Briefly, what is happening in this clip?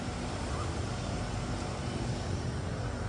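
Steady hum and noise inside an Alstom C830 metro train car standing at a station with its doors open.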